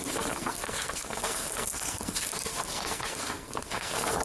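Light clicks and rustling from an oscilloscope probe and its leads being handled and positioned on a circuit board: scattered small ticks and short scrapes, with no steady sound under them.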